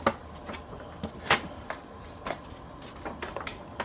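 A folded paper playmat being opened out by hand: paper rustling in short, irregular crinkles and crackles, about a dozen of them.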